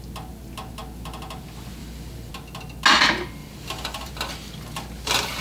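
A spatula stirring a thick butter-and-sugar sauce in an enamelled cast-iron pot, making faint scattered clicks and scrapes, with one sharp knock about two and a half seconds in.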